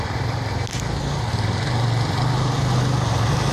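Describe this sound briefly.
Off-road motorcycle engine running as the bike rides up a shallow stream, its wheels splashing through the water.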